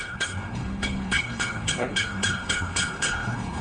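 Strings of a Yonex Astrox 88D badminton racket, freshly strung with Exbolt string at 29 lbs, struck over and over with the hand to test their sound. A quick, even run of sharp pings, about three to four a second, each with a short high ring.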